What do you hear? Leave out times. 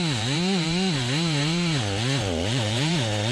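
Two-stroke chainsaw running and cutting wood.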